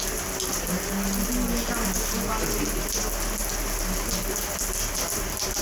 Thorn House at Park Słotwiński, Krynica-Zdrój, Polska - (654 BI) talks at thorn house
Binaural recording of talks in a round thorn house / graduation tower in Park Slotwiński.
Recorded with DPA 4560 on Sound Devices MixPre6 II.
województwo małopolskie, Polska, 26 July 2020, 13:00